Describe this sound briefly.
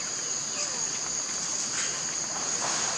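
Steady high-pitched drone of forest insects.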